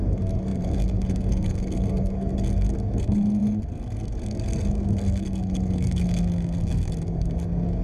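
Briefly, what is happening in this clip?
Ferrari 458's mid-mounted V8, heard from inside the cabin.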